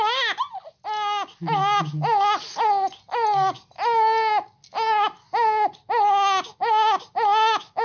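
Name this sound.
baby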